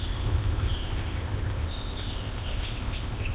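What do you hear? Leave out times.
Forest ambience: a steady high insect drone and scattered short bird chirps over a constant low rumble.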